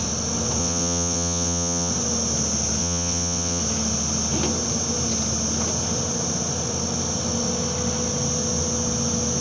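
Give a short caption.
Hyundai crawler excavator's diesel engine running steadily as the machine works, under a loud, continuous high-pitched insect drone.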